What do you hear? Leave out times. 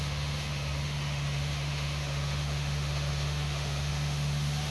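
Diesel engine of heavy construction machinery running.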